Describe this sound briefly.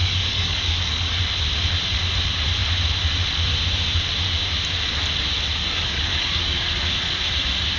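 Car driven at track speed, heard from a camera on its hood: a steady rush of wind with a low rumble and buffeting. The engine lies faintly underneath, its note rising briefly a few times.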